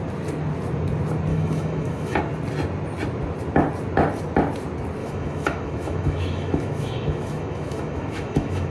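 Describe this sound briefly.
Hands pressing and patting warm dough flat on an oiled steel plate, with several sharp taps against the metal.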